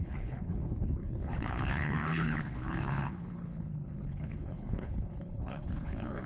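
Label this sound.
motorcycle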